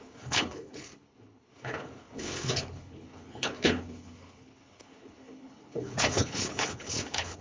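Irregular metallic clacks and scrapes of a 1936 Stover CT-2 engine's linkage being worked by hand during a starting attempt, with a quick run of clicks about five and a half seconds in. The engine, partially flooded, does not catch.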